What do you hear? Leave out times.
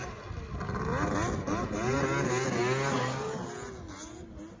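Yamaha SRX 700 snowmobile's three-cylinder two-stroke engine revving, its pitch rising and falling over and over.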